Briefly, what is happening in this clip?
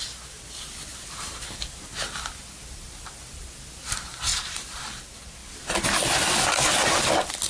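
Cloth-gloved hands handling a small plastic camera battery pack, giving scattered soft clicks and taps.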